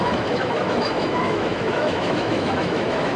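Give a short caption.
Narrow-gauge steam train's carriages running along the track, heard from aboard: a steady, loud clatter and rumble of wheels and carriage.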